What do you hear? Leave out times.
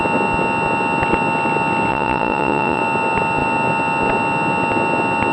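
Electric motor and pusher propeller of an Easy Star 2 RC foam plane whining steadily in flight, with wind rushing over the onboard camera's microphone.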